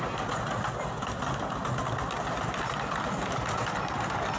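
Miniature steam locomotive running past with its train: a steady low rumble of wheels on track, broken by many sharp clicks and beats.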